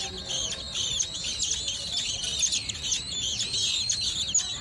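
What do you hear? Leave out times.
Common blackbird nestlings begging: a steady chorus of rapid, high, thin chirps from several chicks at once.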